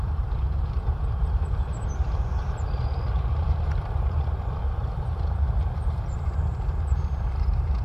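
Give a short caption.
The twin Wright R-2600 radial engines of a North American B-25 Mitchell bomber running at taxi power as it rolls by, a steady deep rumble.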